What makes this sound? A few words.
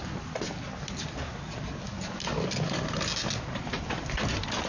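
cart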